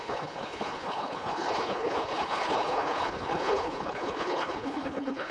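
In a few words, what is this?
train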